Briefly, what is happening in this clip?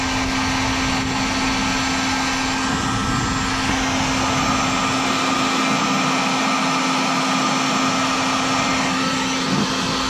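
Electric heat gun switched on and running steadily, its fan motor giving a steady hum over a rush of blown air. It is being used to shrink heat-shrink tubing over freshly joined wiring connections.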